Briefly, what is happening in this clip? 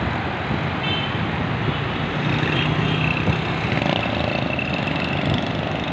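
Steady road traffic of cars, motorcycles and auto-rickshaws passing below, with several short horn toots scattered through.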